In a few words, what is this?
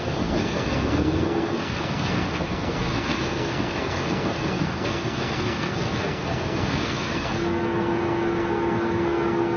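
construction machinery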